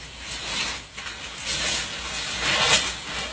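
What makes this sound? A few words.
rustling leaves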